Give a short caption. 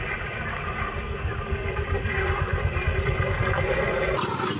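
Auto-rickshaw's single-cylinder engine running and pulling hard as the three-wheeler is driven in tight circles.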